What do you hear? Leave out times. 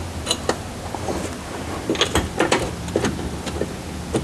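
Scattered small metallic clicks and clinks of bolts and a steel bracket being handled on a steel drawer slide.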